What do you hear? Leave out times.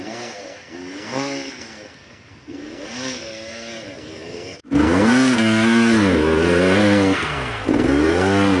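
Trail motorcycle engine revving up and down over and over.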